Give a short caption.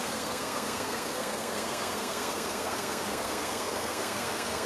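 Steady rushing of water that keeps an even level and never changes.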